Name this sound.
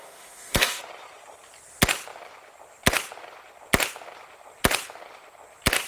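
gunshot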